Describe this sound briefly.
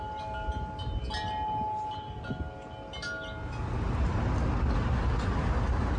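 Wind chimes ringing: several sustained metallic tones at different pitches, struck again and again with light taps.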